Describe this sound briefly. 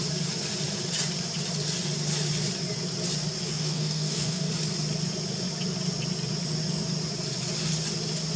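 Steady high-pitched drone of insects, with a low hum underneath and a few faint short chirps.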